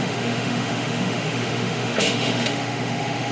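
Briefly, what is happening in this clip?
Air fryer running with a steady, even fan hum while it cooks bacon.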